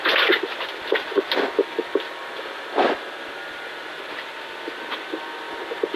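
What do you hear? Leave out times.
Rally car at speed on a gravel stage, heard from inside the cabin: a steady muffled running sound broken by irregular sharp knocks and clatters.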